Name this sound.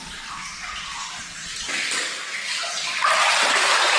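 bath water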